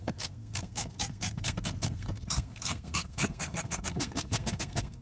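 Hand ratchet with a T20 Torx bit clicking in a fast, even run, about eight clicks a second, as it backs out a kick-panel screw.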